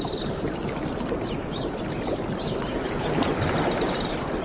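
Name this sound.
ocean waves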